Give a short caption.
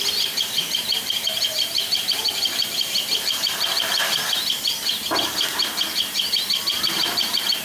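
Outdoor wildlife chorus: a steady, high-pitched, rapidly pulsing chirr, with a few short bird calls over it.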